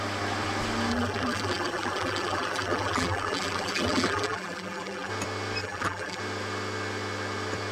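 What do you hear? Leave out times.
Milling machine's spindle motor running steadily while an edge finder locates the edges of the workpiece, with a few short knocks and clicks along the way.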